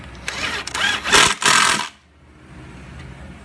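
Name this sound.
cordless drill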